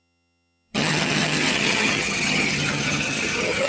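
Electric straight-knife fabric cutting machine running, its motor humming steadily while the upright blade cuts through a stack of layered cloth. The sound starts suddenly about a second in and eases slightly after two seconds.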